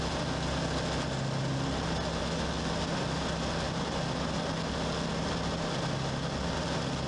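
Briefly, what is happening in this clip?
Rans S-6S Coyote II light aircraft's engine and propeller droning steadily, heard from inside the cockpit in flight.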